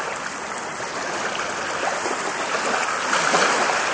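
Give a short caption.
Ocean waves.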